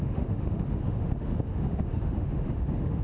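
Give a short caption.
Wind rushing over a GoPro Hero3's microphone, mixed with engine and road noise, as a cruiser-style motorcycle rides along at a steady speed: a constant low rumble that never changes pace.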